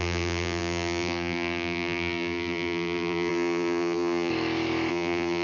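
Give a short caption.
Swell Reptile rain system running: its water pump hums steadily under the hiss of the misting nozzles spraying water, a bit noisy.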